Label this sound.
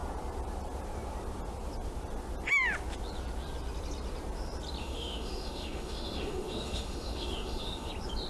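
corvid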